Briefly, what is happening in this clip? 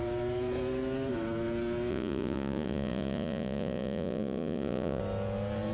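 Ducati Panigale V4 R's 998 cc V4 engine at full throttle on a race track, heard from on board: the pitch climbs steadily and drops at each upshift, over and over.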